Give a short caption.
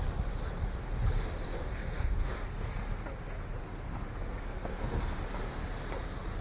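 Small sea waves washing and breaking over shoreline rocks, with wind buffeting the microphone in uneven low gusts.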